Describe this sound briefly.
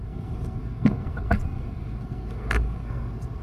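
Steady low rumble of road traffic, with several sharp clicks and knocks scattered through it.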